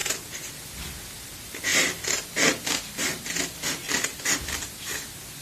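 Scissors cutting through a stiff white pattern sheet: a run of short snips, about three a second, starting about one and a half seconds in, with one faint snip before that.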